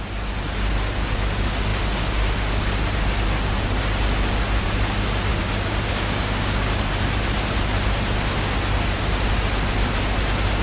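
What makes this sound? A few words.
hiss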